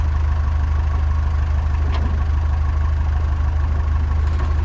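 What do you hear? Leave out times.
Tractor engine running as it backs up.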